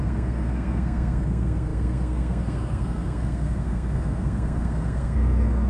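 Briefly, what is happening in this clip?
Iveco Eurostar tractor unit's diesel engine running steadily while its tipper semi-trailer is raised to dump a load of grain, with the grain pouring out of the tipped body.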